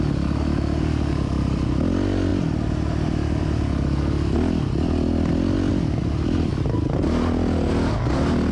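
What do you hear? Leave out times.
Dirt bike engine ridden hard off-road, its revs rising and falling continuously as the throttle is worked, with scattered clatter and knocks from the bike over rough ground.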